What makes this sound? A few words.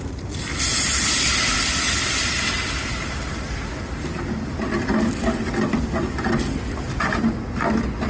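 frying pan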